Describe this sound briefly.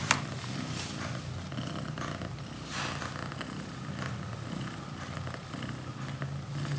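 Mother cat purring steadily while her newborn kittens nurse.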